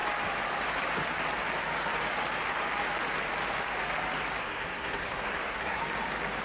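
Arena crowd applauding, slowly dying down.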